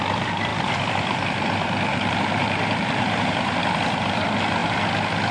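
Engine of the river ferry's motorboat running steadily, starting a moment in.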